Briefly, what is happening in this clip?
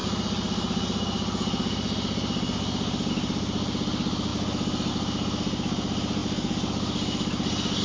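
Sawmill band saw running steadily, its blade cutting lengthwise through a jackfruit log: a constant low hum with a steady high whine over it.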